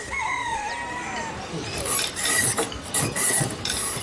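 A rooster crowing: one long call lasting nearly two seconds that dips in pitch at the end, followed by a run of short scratchy sounds.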